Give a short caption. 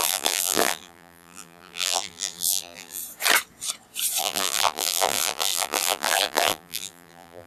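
A stiff, new deck of oracle cards being shuffled by hand.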